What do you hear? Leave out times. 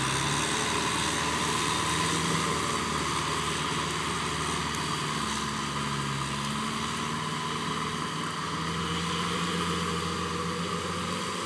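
Kubota M6040SU tractor's diesel engine running under load while pulling a Maschio rotary tiller through wet paddy soil, its pitch rising and falling several times.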